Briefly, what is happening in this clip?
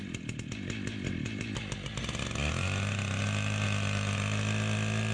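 A new Stihl MS880 chainsaw, being broken in, fires up and revs.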